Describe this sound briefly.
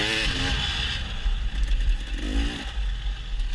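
Dirt bike engine revving up and down over and over as it is ridden, over a constant low rumble, with now and then a sharp clatter from the bike over rough ground.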